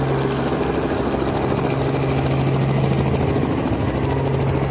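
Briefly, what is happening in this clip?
Helicopter flying in low and close, coming down to land, its rotor and engine making a loud, steady drone.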